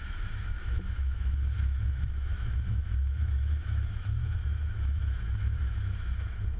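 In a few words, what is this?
skateboard wheels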